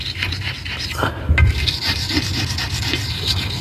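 Pumice stone rubbing and scraping on a porcelain toilet tank, scouring off small paint drips.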